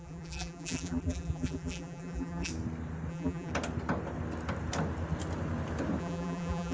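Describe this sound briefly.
Hand tools clicking, tapping and rattling against a pickup's tail light housing and its fittings as it is worked loose.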